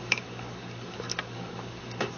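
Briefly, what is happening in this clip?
Light clicks and a brief rustle of hands handling the ESR meter's test probe leads, over a faint low steady hum.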